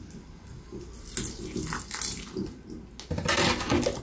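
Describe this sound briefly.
Water poured from a plastic watering can onto potting soil in a plastic pot, in several short pours with pauses between, while a freshly potted plant is watered in.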